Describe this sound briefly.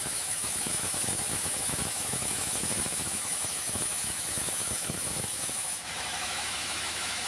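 Engine-driven bandsaw sawmill running steadily.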